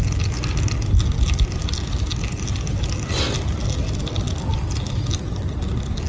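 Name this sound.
oil draining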